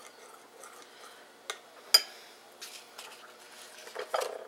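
Metal spoon clinking against a ceramic bowl while stirring a sauce: a few scattered light clinks, the sharpest about two seconds in with a short ring.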